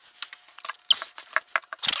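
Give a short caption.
TOTO Neorest RH porcelain toilet bowl being worked down onto its floor mounting.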